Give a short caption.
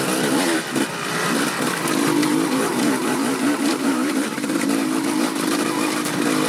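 Dirt bike engine running while being ridden, its revs rising and falling unevenly along the trail.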